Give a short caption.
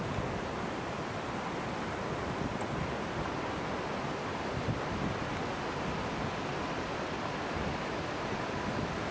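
Steady rushing of waterfalls pouring down the valley walls, with some wind on the microphone.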